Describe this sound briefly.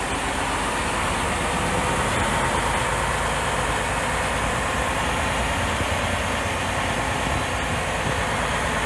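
Semi truck's diesel engine idling steadily, charging a dead truck's batteries through jumper cables.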